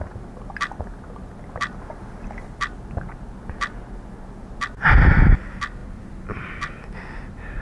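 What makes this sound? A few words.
clock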